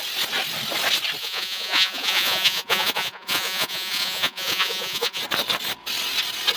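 A hose-fed orbital sander, most likely air-powered, whirring with a hiss as it sands down puttied plywood on a speaker box before painting. It cuts out for a moment a few times.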